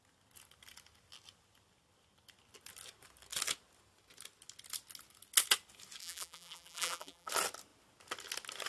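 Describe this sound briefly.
Clear cellophane shrink-wrap being torn and peeled off a playing-card box, in irregular sharp crinkles and rustles.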